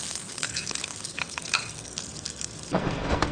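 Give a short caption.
Eggs frying in hot oil in a frying pan, sizzling steadily with many small crackles and pops.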